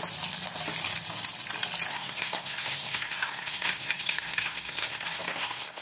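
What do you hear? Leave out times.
Whole boiled eggs sizzling in hot oil with turmeric in a steel pot, while a metal spoon scrapes and clinks against the pot as they are turned.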